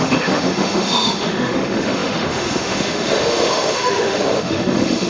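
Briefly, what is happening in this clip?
Strasburg Rail Road No. 90, a 2-10-0 steam locomotive, sounds its whistle long, long, short, long for a grade crossing while its exhaust beats steadily as it pulls a loaded freight uphill.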